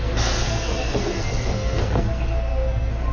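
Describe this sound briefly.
Osaka Metro subway train with GTO-thyristor inverter control, heard from inside the car.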